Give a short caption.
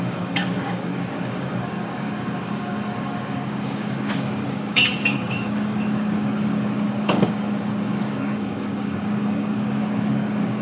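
Steady low hum of kitchen equipment, with a few sharp clinks and taps of utensils and containers.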